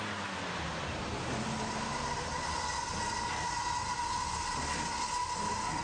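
GWR 0-4-2 tank steam locomotive standing at the platform and letting off steam, with a steady high note held from about half a second in over a rushing rumble.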